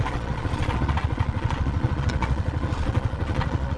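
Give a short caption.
A small motorbike's engine running steadily at low speed, a constant low hum.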